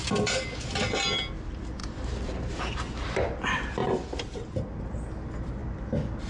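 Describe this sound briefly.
Miata's polished steel exhaust pipe and muffler section clinking and knocking against the car's underbody and hangers as it is lifted and shifted into place: a string of irregular metallic clinks with short ringing.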